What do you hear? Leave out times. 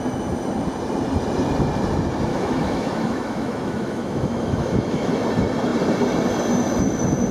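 Passenger train coaches rolling past at close range, wheels running on the rails, with thin high squeals from the wheels coming and going.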